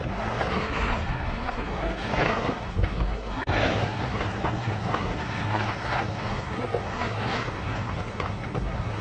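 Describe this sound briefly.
Water splashing and sloshing against a sailboat's hull while it is under way in choppy water, with wind buffeting the microphone and a faint low steady hum underneath.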